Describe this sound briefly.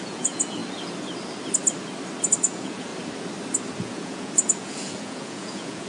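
Outdoor wildlife-cam ambience: birds calling over a steady low rushing background noise.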